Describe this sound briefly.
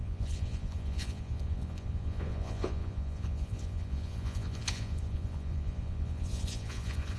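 Handling noise close to a phone microphone: a steady low rumble with scattered clicks, rustles and clinks as food and a paper plate are moved about.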